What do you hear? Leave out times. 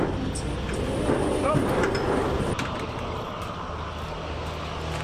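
Roadside street ambience: people talking in the background, with car traffic going by on the road.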